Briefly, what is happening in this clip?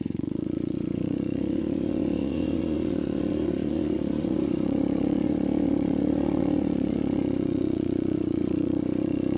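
Dirt bike engine running steadily at an even pitch while riding a trail.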